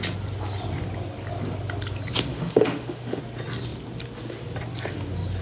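A person eating by hand, chewing a mouthful of chicken and beans, with soft mouth and food-handling noises and a few short sharp clicks, one about a third of half a second in and a couple near the middle. A low steady hum runs underneath.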